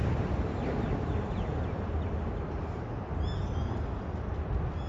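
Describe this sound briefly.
Steady rumble of motorway traffic overhead.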